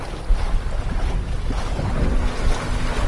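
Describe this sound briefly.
Water rushing and splashing along the hull of a Melonseed skiff under sail, with wind buffeting the microphone.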